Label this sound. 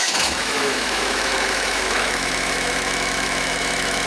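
car engine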